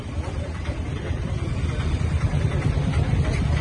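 A motor vehicle engine running with a low steady rumble that slowly grows louder, under the murmur of a street crowd.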